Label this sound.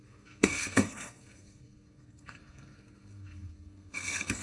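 ladle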